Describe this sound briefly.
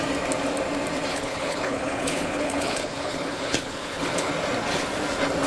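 Steady hiss of a handheld butane torch flame on oak firewood.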